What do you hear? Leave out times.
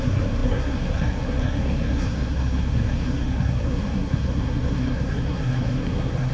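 An engine running steadily at an even speed: a constant low hum with a steady tone above it, the pitch wavering slightly now and then.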